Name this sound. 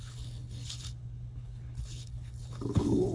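room tone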